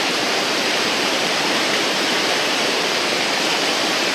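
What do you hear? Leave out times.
Steady rush of whitewater from a river's standing wave and rapid.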